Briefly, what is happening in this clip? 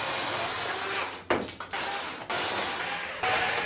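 Chainsaw cutting into the top of a cedar log, revving in a run of bursts with short easings between them.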